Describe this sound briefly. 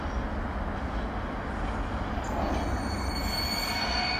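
Freight train rolling through the station, its wagons rumbling steadily on the rails.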